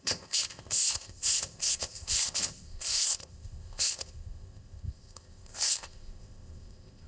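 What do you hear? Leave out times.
Socket ratchet clicking in irregular runs as the nuts holding a strut brace onto a BMW E60's front strut tower are turned and tightened.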